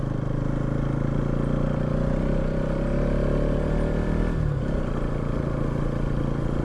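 Motorcycle engine running at low road speed. Its pitch drops about halfway through as the throttle eases off, then it runs steadily again.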